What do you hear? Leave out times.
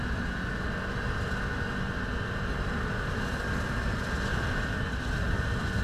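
Side-by-side UTV driving along a gravel trail, heard from the driver's seat: steady engine running with tyre and road noise.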